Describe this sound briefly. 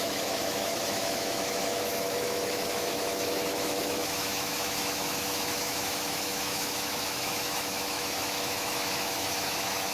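Cutter combine thresher running steadily while threshing: a constant machine hum with a few held tones over a wash of noise.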